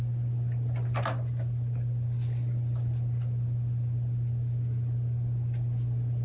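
A steady low hum that doesn't change, with one faint click about a second in.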